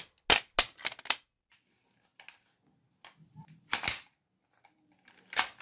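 A quick run of five sharp, shot-like snaps in the first second and a half, then scattered clicks and knocks of a plastic toy MP40 gel-ball blaster being handled, the loudest about four seconds in and a close pair near the end.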